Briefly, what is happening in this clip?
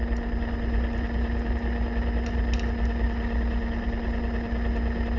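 Electric motor of an underwater scooter (diver propulsion vehicle) running at a steady pitch with a low rush of water.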